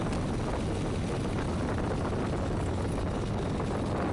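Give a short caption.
Quad bike engine running steadily on the move, with the tyres rolling over a dirt track.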